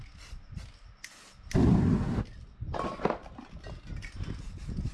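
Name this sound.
spray can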